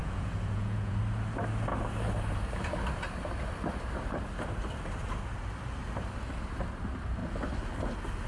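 Steady low rumble of road vehicles crossing the tracks and a freight train moving away, with scattered light clicks and knocks. A pickup truck's engine hum stands out for the first two seconds or so, then fades.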